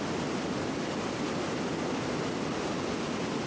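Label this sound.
rushing water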